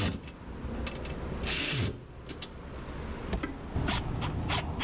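A red cordless power tool driving a bolt during auto repair work: a short burst of noise about two seconds in, then a quick run of sharp clicks near the end.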